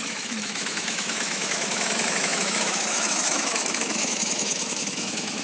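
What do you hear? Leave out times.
A Ural sidecar motorcycle's air-cooled flat-twin engine runs close by as it ploughs through a muddy puddle. Behind it, a Yamaha ATV's engine runs as it comes on through the water.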